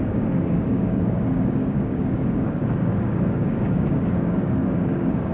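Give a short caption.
Steady low rumbling drone with faint held low tones, an unbroken dark ambient sound-design bed.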